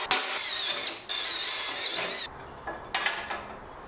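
Cordless drill boring a bolt hole through the welding cart's sheet metal, with a high, wavering whine from the bit for about two seconds, then a brief second run about three seconds in.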